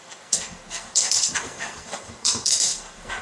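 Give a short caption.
A King Charles/Cocker Spaniel mix's claws clicking and scrabbling on a hardwood floor as she dashes about, in quick clusters of sharp clicks.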